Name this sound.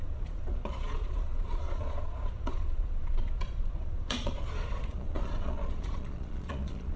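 stirring spoon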